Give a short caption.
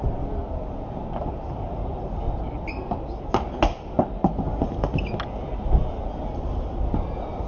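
Steady low din of a crowded exhibition hall.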